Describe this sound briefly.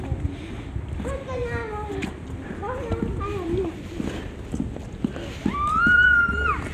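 Footsteps on a wet tiled pavement with children's voices further off, too faint for words.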